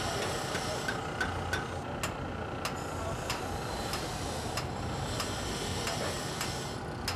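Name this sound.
hammer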